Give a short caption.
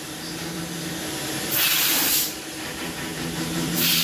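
Home-built CNC router running a 6.8 mm twist drill through plywood hole by hole.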